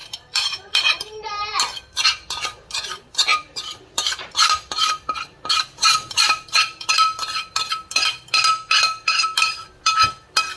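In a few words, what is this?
spoon and bowl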